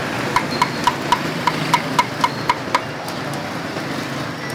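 A run of about ten quick, evenly spaced knocks with a slight ring, about four a second, over a steady background noise.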